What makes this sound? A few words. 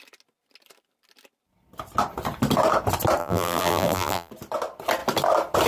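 stacking cups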